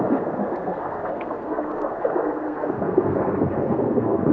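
Water gurgling and bubbling, a steady churning wash with a few faint clicks.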